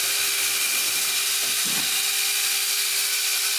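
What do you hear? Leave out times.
Metabo RW 18 LTX 120 cordless 18 V paddle mixer running steadily, its whisk paddle churning a sandy mix in a plastic drum: a constant motor whine over a hiss.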